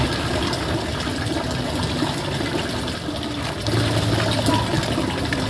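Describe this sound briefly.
Steady trickling of water at a fish-pond.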